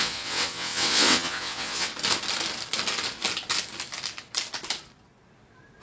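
Clear plastic bag holding model-kit sprues being crinkled and pulled open by hand: a dense crackling of many small clicks that stops about five seconds in.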